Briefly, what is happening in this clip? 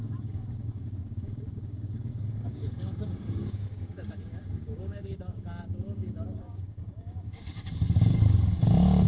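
Dirt bike engines idling with a steady low hum.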